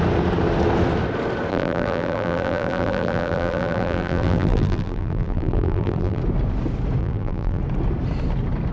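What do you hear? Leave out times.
Jeep Wrangler driving on a dirt track into a strong headwind: steady tyre and wind noise with engine drone.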